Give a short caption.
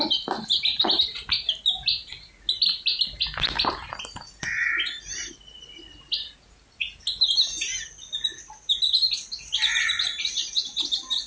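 Newly hatched chicks peeping, quick high cheeps in runs.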